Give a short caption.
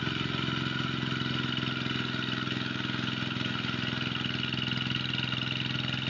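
Single-cylinder diesel engine of a Kubota two-wheel hand tractor running steadily under load as it plows a flooded rice paddy.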